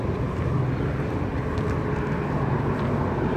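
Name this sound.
engine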